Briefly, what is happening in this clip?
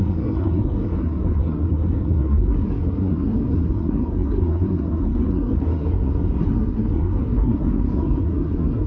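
Steady low rumble of a car's engine and tyres on the road, heard from inside the moving car.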